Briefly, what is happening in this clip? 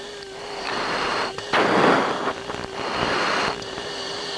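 Military air-to-air radio channel with no one talking.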